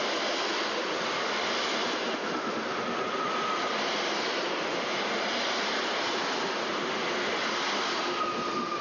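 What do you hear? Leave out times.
Locomotive-hauled passenger train passing close by on the adjacent track.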